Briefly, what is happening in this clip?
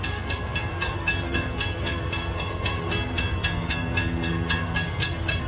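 Grade-crossing bell dinging rapidly and steadily, with the low sound of an approaching freight train's diesel engines underneath.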